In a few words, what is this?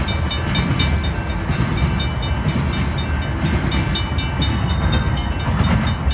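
crossing bell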